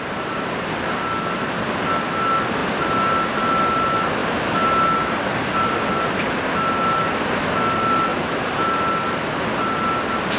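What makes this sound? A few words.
reversing alarm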